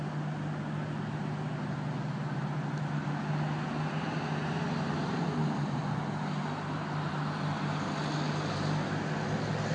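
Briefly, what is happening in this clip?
Diesel passenger railcar running at a distance as it creeps toward the platform, a steady low engine hum.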